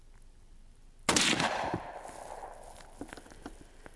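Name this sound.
rifle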